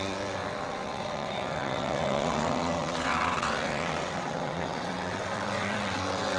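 A stream of small two-stroke mopeds and motorcycles buzzing past one after another, several engines running at once at different pitches, some rising and falling as riders pass.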